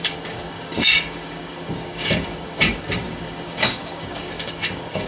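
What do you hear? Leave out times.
Metal clinks and knocks of a new front wheel hub bearing assembly being handled and turned against the steering knuckle while its splines are worked onto the CV axle and its bolt holes lined up. The clicks are scattered and irregular.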